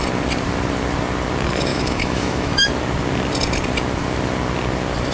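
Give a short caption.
Upholstery shears snipping through jute carpet padding: about eight quiet, short cuts at irregular intervals.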